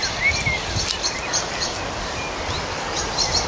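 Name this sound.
birds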